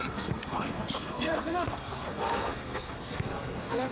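Players' voices calling on a football pitch, with three sharp thumps of a football being kicked, the loudest near the end.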